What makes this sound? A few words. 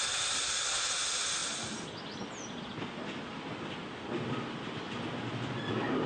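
steam locomotive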